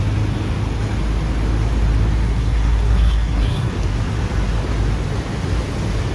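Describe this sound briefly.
Steady rushing noise of floodwater and road traffic on a flooded street, with a constant low rumble underneath.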